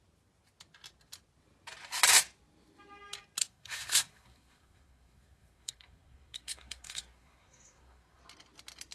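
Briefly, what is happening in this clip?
Small steel screws and tools clinking and clicking against the carburetor's metal body and parts tray as the air-horn screws are set in place.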